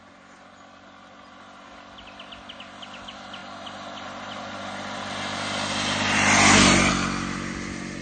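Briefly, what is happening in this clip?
A motorcycle approaching and passing close by.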